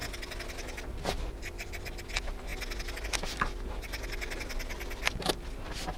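Scissors snipping along the edge of layered quilting fabric, trimming it to size: a faint run of quick cuts and blade clicks.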